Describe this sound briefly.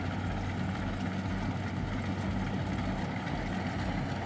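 Kubota DC70 combine harvester's diesel engine and machinery running steadily while it cuts rice, a loud, even mechanical drone with a low engine hum and no let-up.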